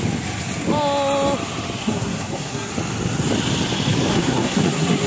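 Street traffic: vehicle engines running in a continuous rumble, with a vehicle horn sounding once, a flat steady note for about half a second, about a second in.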